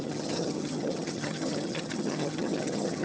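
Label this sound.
chicken plucker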